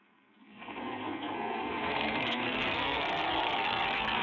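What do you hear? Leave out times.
Pickup truck doing a burnout: the engine is revved hard and the rear tires spin on the pavement.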